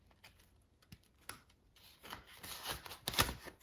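Hands turning the plastic pouch pages of a ring binder and handling paper banknotes: a run of small clicks and rustles, loudest about three and a half seconds in.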